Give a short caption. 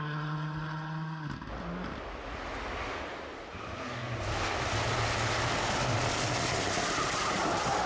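Rally cars at full speed on a special stage, their engine notes climbing and dropping sharply through gear changes. Loud tyre and road noise comes as a car passes close.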